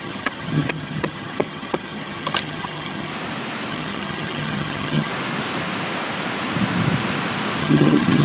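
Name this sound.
knife scraping wood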